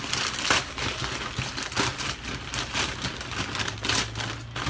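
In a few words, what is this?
plastic bag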